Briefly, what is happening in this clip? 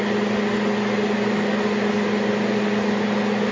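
A steady machine hum, unchanging throughout: a constant low drone with an even hiss over it, as from a motor-driven household appliance running.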